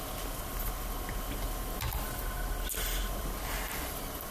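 Two keystrokes on a computer keyboard about a second apart, over a steady background hiss and hum.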